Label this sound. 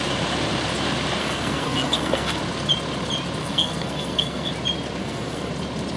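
vehicle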